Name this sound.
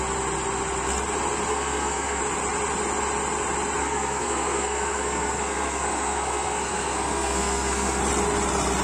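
tractor engine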